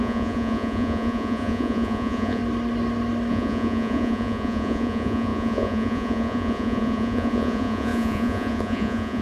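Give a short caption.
Egg incubator running, a steady low hum with a few fainter higher tones above it and no change throughout.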